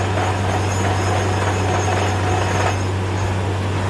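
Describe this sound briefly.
Truck-mounted borewell drilling rig running steadily while drilling, its engine and air compressor giving a loud, constant low drone.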